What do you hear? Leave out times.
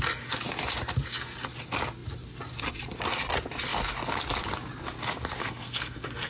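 Paper dollar bills rustling and flicking as they are counted by hand: a run of soft, irregular crinkles and snaps.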